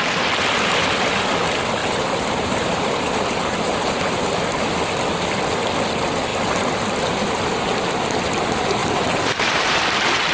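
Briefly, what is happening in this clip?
Havasu Creek running fast over rocks in a shallow riffle: a steady rush of water.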